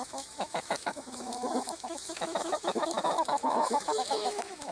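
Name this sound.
chickens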